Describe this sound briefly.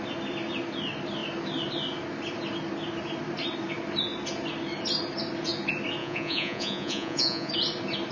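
Caged white-eye (pleci) singing long runs of rapid, high twittering chirps and trills.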